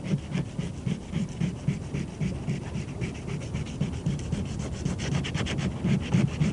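Sandpaper rubbed by hand over a boat's fibreglass gelcoat in quick, even back-and-forth strokes, scuffing the surface to key it before polyester filler is applied.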